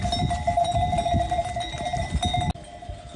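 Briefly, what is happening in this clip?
Sheep bells ringing steadily as a flock of sheep moves over grassland.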